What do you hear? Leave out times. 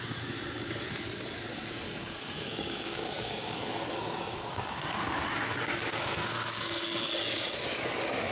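N-gauge KATO EF81 300 model electric locomotive running alone on TOMIX superelevated track, its small motor whirring and its wheels clicking over the rail joints.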